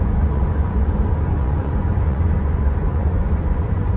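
Steady low rumble of road and engine noise heard inside a car's cabin while it drives along a highway.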